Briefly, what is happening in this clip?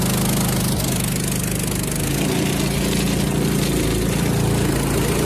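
Small boat engine running steadily with the boat under way, a low even drone that holds one pitch.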